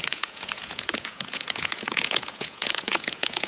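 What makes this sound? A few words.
woodworking tool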